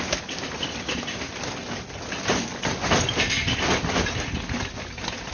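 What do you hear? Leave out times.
Lumps of hardwood lump charcoal poured from a paper bag, clattering irregularly into a metal charcoal bowl.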